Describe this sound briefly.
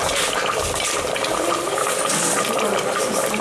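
A steel ladle stirring cooked goat curry in an open pressure cooker.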